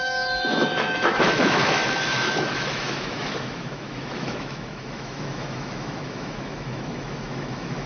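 A clatter of a body tumbling on a metal spiral staircase, loudest about half a second in and lasting around two seconds, gives way to the steady rush of water pouring over a large circular cascade. A held chord fades out just as the clatter begins.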